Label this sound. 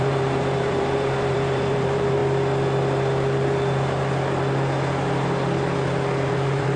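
boat engine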